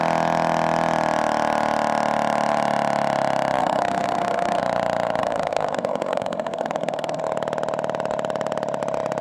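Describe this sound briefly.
3W-55 single-cylinder two-stroke petrol engine turning the propeller of a 1/5-scale Spitfire model: idling.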